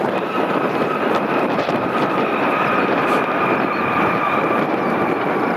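Boeing 737-300 airliner's CFM56 jet engines rolling out after touchdown: a steady rush with a faint whine that sinks slightly in pitch.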